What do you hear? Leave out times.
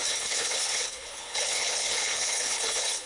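Cozy Cozy M02 electric lint remover running at its highest speed, its spinning blades cutting pilled lint off a fleece hoodie.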